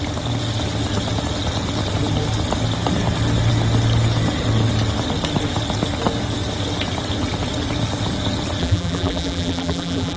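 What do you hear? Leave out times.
Karaage chicken deep-frying in oil in a small mess tin: a steady, quiet sizzle with scattered sharp pops of spitting oil.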